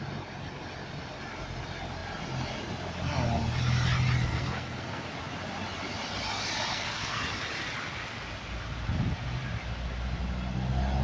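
Cars driving slowly through a deeply flooded street: engine hum and tyres pushing through standing water. A car passes with a loud swishing splash about halfway through, and another car approaches near the end.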